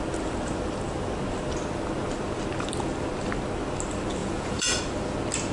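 A person quietly chewing a mouthful of soft hard-boiled egg salad with mayonnaise, with faint small mouth sounds. A single sharp click sounds about four and a half seconds in.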